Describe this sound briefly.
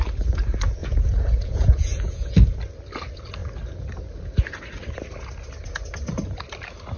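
Rustling and handling noise over a low rumble.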